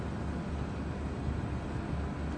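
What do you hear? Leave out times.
Steady running noise of a roller heat transfer machine.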